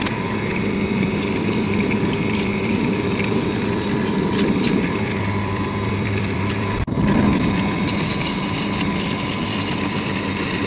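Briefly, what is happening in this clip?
Wood lathe running with a turning tool cutting a spinning blank of melted crayon wax. A scraping hiss swells and fades over the steady hum of the lathe motor.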